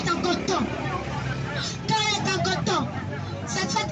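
A woman's voice preaching in French through a microphone and loudspeaker, over the babble of a market crowd and a steady low rumble.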